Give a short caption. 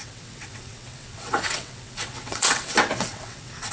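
Scored designer series paper being folded and creased by hand.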